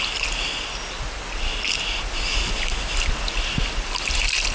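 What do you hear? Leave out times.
Water splashing and dripping from paddle strokes as a small boat moves through still water.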